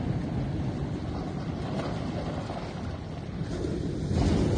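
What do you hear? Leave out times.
Sea surf washing in over and around large rounded boulders.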